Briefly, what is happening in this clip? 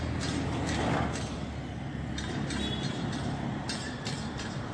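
Road traffic: motorbikes and cars passing on a busy city road as a steady rumble.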